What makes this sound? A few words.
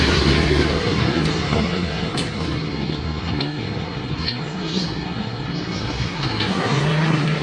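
engine cylinder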